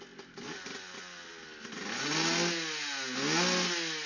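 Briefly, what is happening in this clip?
Dirt bike engine revving, its pitch swinging up and down several times.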